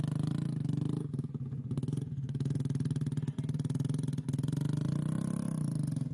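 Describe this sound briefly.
Motorcycle engines running under load as sack-laden bikes are ridden and pushed through deep mud.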